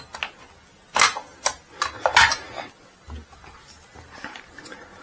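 Sharp clicks and knocks of an M4-style carbine being handled and set down on a table, about six in the first two and a half seconds, then only faint light clicks.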